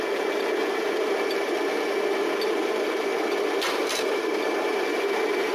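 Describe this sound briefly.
F&G spiral binding machine running steadily as it turns out a spiral coil, a continuous mechanical hum and rattle.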